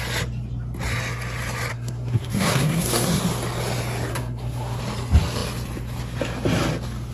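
Soft rubbing and rustling handling noise from hands moving close to the microphone, over a low steady hum. There is one light knock about four and a half seconds in.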